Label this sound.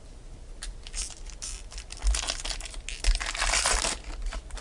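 foil wrapper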